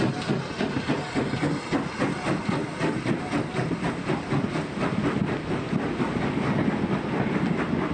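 Steam-hauled train passing, with a fast, even rhythmic clatter of wheels and running gear on the rails throughout.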